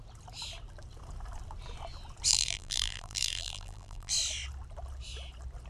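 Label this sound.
starling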